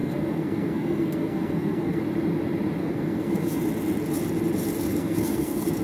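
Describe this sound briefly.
Steady cabin noise inside a Boeing 737-800 on the ground: the even hum of its CFM56 engines at idle and the air-conditioning, heard from a rear window seat.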